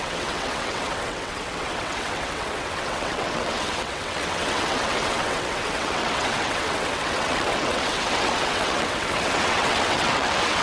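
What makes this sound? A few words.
running water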